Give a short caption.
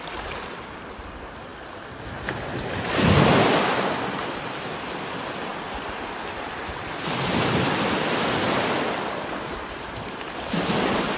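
Small sea waves washing on a pebble shore.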